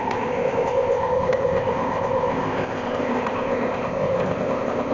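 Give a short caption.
Luas tram (Alstom Citadis) heard from inside the passenger saloon.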